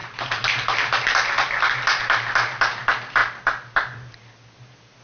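Audience applause, a crowd of hand claps that builds quickly and dies away about four seconds in.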